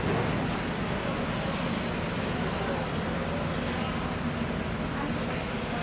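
Steady, loud rumbling background din of a working fish market hall, like engines or machinery running, with faint high chirps now and then.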